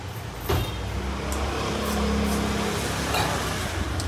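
A sharp click, then a motor vehicle's engine running close by on the street, a steady low hum that is loudest in the middle.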